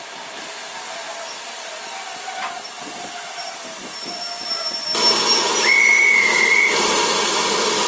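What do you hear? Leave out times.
BR Standard Class 4 4-6-0 steam locomotive No. 75078 working a train.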